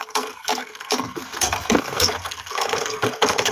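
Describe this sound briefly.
Two Beyblade spinning tops, a Dread Bahamut and a Fafnir, whirring in a plastic stadium, with irregular clicks and knocks as they collide and scrape against each other.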